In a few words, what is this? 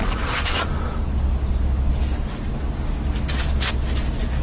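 rag rubbing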